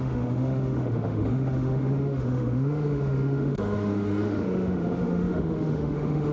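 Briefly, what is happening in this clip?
Polaris 9R snowmobile's two-stroke twin engine running under throttle on a trail ride, its pitch rising and falling as the throttle is worked.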